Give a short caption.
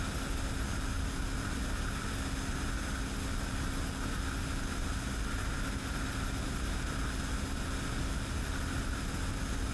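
Steady machine hum with a low rumble and hiss, unchanging throughout, like a motor or fan running.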